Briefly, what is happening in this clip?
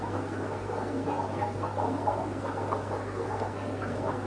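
Aquarium water bubbling and gurgling without a break, over a constant low hum, the sound of the tank's aeration or filter running.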